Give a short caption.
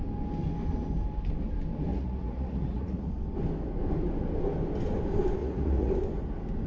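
Meitetsu 9500 series electric train running on the line, with a steady low rumble of wheels on rail heard from inside the front car.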